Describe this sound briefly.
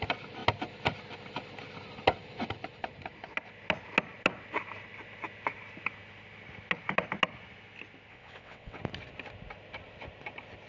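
Wood-carving chisels cutting into wood: irregular sharp knocks and taps of chisel strokes, over a steady background drone.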